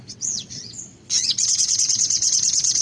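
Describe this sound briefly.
A sogon sunbird singing.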